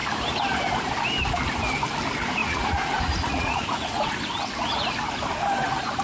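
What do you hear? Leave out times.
Shallow stream trickling over pebbles and stones: a faint, steady babble with many small gurgling plinks.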